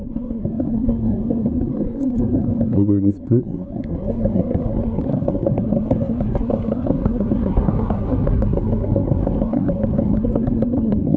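A restored Yamaha RXZ's two-stroke single-cylinder engine idling steadily.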